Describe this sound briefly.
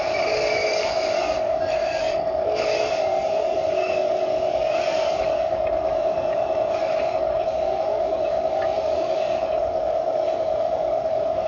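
Electric motors and gearboxes of radio-controlled construction models whining steadily at one high pitch.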